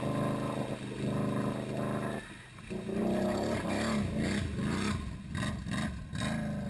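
Can-Am Renegade ATV engine revving hard in repeated rising-and-falling bursts as the quad's tyres spin in deep mud, flinging it up. Near the end it gives way to a quieter engine running steadily.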